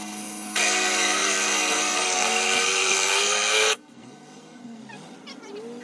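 Power drill running hard under load for about three seconds, starting about half a second in, its pitch rising slightly, then cutting off suddenly.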